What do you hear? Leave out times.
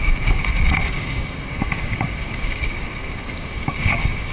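Mountain bike rattling and knocking as it rolls down a rocky dirt singletrack, over a steady rumble of trail and wind noise on the microphone.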